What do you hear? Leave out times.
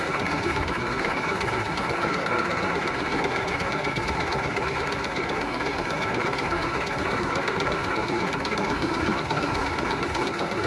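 Mercruiser sterndrive engine idling steadily, running to test the cooling-water pressure of a newly replaced Alpha water pump.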